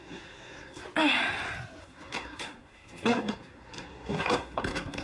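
A rustle, then a few scattered knocks and bumps of things being handled in a small closet.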